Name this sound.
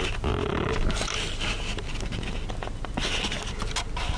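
plastic sheet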